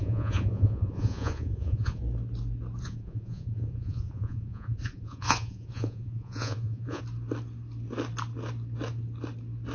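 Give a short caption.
A person chewing mutton biryani close to the microphone, with many wet mouth clicks and smacks, over a steady low hum.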